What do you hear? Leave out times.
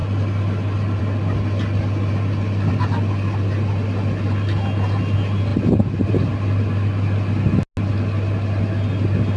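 A steady low hum, like a motor running, with scattered small taps and clicks as ducks and chickens peck at food in trays and bowls.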